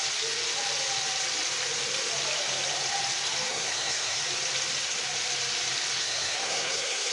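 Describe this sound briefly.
Cubes of chicken breast frying in hot oil in a pan, giving a steady, even sizzle.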